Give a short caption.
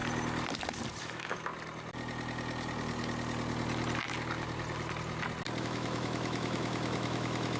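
Car engine idling steadily while its tyre rolls slowly over and crushes a cabbage, soft bread buns and a packet of biscuits, with a series of sudden crunches and squashes.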